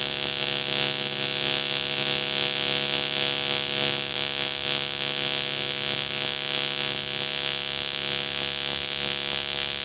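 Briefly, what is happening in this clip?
AC TIG welding arc on aluminium pipe, a steady electrical buzz.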